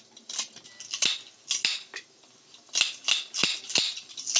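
Red multi-blade kitchen scissors snipping green chillies, a quick irregular run of about a dozen crisp snips with a short pause partway through.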